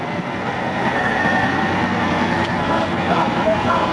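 Fire engine's diesel engine idling steadily, heard close to its exhaust outlet, with a faint high tone over it.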